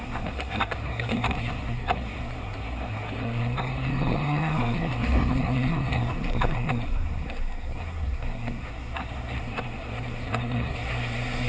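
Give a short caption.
Off-road 4x4 vehicle's engine running at low revs under load.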